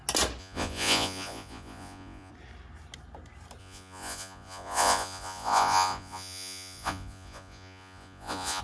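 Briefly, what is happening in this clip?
Handling noise of a plastic plug housing and hand tools on a steel workbench plate: a series of sharp, irregularly spaced clacks and knocks as parts and tools are picked up and set down.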